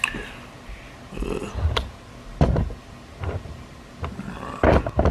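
Handling noise close to the microphone: several sharp knocks and low thumps, the loudest about two and a half seconds in and again near the end, with soft rubbing between.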